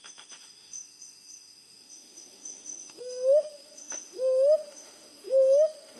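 Sunda frogmouth calling: three short, loud, rising whistled notes in the second half, about a second apart, over a steady high drone of insects.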